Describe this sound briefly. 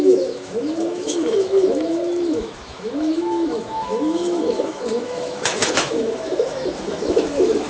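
Pigeons in a loft cooing continuously, many low coos overlapping and rising and falling in pitch.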